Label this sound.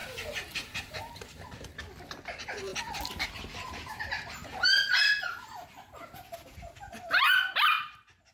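puppy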